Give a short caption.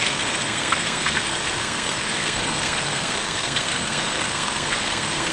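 Heavy cloudburst rain falling steadily on a waterlogged lawn and a flooded street: an even hiss with a few faint drop ticks.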